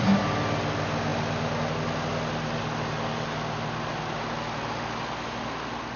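Old farm tractor engine running steadily with a low, even hum, fading out near the end.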